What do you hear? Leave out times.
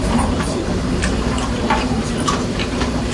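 Spoon and bowls clinking lightly over liquid sounds of soup being stirred and sloshed.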